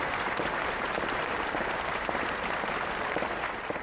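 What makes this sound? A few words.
audience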